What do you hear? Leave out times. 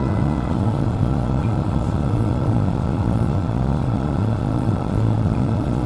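A steady low hum with an even background noise that doesn't change, and a few faint clicks.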